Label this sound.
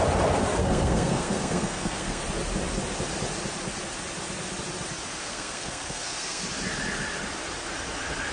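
thunderstorm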